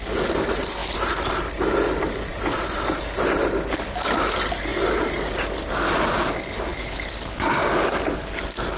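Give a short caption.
Spinning reel being wound in repeated turns as a hooked trout is played in toward the bank.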